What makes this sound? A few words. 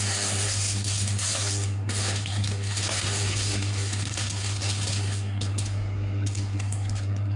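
aluminium foil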